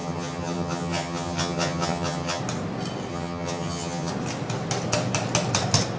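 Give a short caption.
Wire whisk clicking rapidly and unevenly against a glass bowl as a thin, runny crepe batter is whisked.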